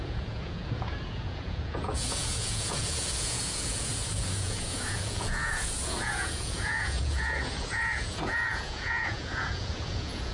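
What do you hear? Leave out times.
Crows cawing over and over.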